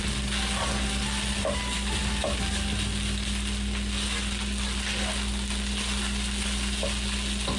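Fried rice sizzling in a nonstick pan as it is stirred and turned with a plastic spatula, with light scrapes and knocks of the spatula against the pan, several in quick succession near the end. A steady low hum runs underneath.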